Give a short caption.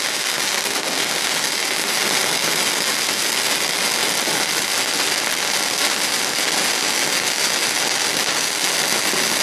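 Gasless flux-core wire welding on steel angle iron with a modified Harbor Freight 90-amp flux-core welder.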